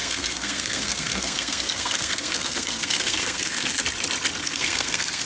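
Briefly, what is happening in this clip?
Water gushing steadily into an infant bathtub, starting abruptly and running as a continuous loud stream.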